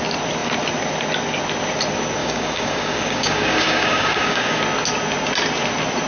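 Someone chewing a mouthful of raw conger-eel sashimi: faint scattered mouth clicks and smacks, with a few sharper ones in the second half and the loudest near the end.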